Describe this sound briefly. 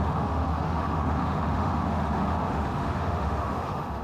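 A car going past.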